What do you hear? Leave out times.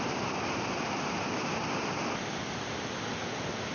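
Rushing water of a rocky mountain stream and small waterfall, a steady even rush.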